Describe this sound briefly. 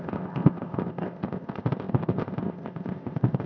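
Fireworks finale.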